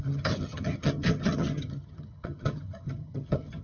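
Front casing of an Ideal Logic combi boiler being unclipped and lifted off: a run of clicks, knocks and rattles from the clips and panel being handled.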